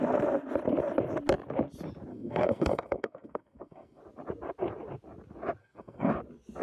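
Phone handling noise: fabric scraping and rubbing right over the microphone, then a string of sharp knocks and bumps as the phone is moved about, loudest about two and a half seconds in.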